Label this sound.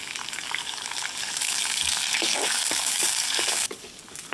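frying food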